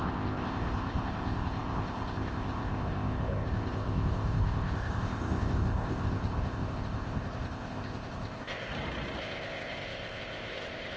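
Parked fire engines' diesel engines idling with street traffic. The low engine hum swells for a few seconds midway. After a cut about eight and a half seconds in, a steady higher whine runs alongside it.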